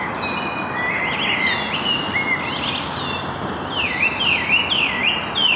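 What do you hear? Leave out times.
Evening forest ambience: several birds singing and calling over a steady background hiss.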